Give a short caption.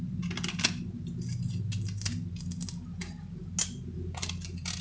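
Small knife clicking and scraping against guava slices as it digs out the seeds, in short irregular ticks with a few sharper clicks, over a faint steady low hum.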